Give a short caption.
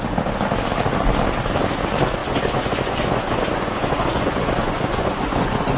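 Steady rain falling.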